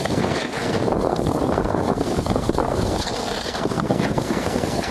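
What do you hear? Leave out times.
Strong wind rushing over a handheld camera's microphone while riding at speed down a ski slope, with the hiss of snow under the rider mixed in. The rush is loud and unbroken, swelling and easing slightly with speed.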